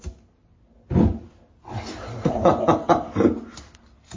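Muffled voices with some laughter, after a knock about a second in.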